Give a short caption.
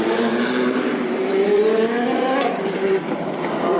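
Racing car engines accelerating away through the gears, each engine note climbing in pitch and dropping back at an upshift, several times over.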